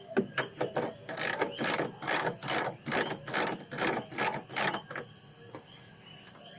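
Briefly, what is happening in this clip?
Socket ratchet clicking as it tightens the bolt on a plastic air intake duct.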